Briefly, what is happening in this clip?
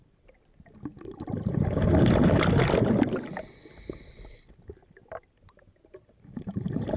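Scuba diver breathing through a regulator underwater.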